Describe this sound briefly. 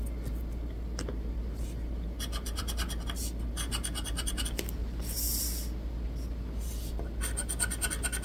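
A scratch-off lottery card being scratched with a hand scraper.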